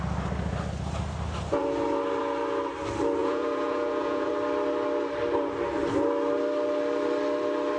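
An approaching steam locomotive gives a low rhythmic rumble. About one and a half seconds in, its chime whistle sounds a long multi-note chord, with two short breaks, held on to the end.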